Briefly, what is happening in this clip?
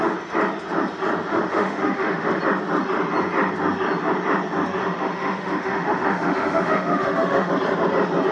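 G-scale LGB model of an HSB class 99 steam tank locomotive chuffing in a steady rhythm as it approaches, with the running noise of its wheels and wagons on the track.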